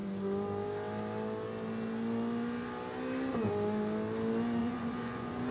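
Ferrari 488 Challenge Evo's twin-turbo V8, heard from inside the cockpit, drives the car out of a corner. The engine pitch steps up on a downshift just at the start and climbs steadily under throttle. About three and a half seconds in it drops sharply on an upshift, then climbs again.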